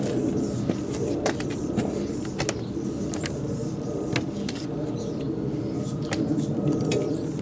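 Singer 306 sewing machine head being tipped back and handled, with a string of sharp metal clicks and knocks about a second apart over a steady low background rumble.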